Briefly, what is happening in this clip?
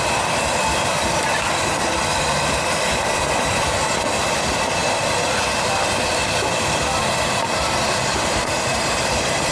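Squid deep-frying in a large wok of hot oil: a steady sizzle and bubbling, with a few sharp clicks of the metal ladle against the wok.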